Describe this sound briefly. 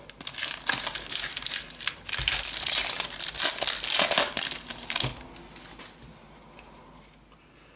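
Foil wrapper of a Panini Adrenalyn XL trading card pack crinkling and tearing as it is opened by hand.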